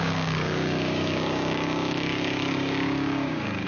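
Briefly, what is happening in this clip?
Ford 306 small-block V8 engine running steadily.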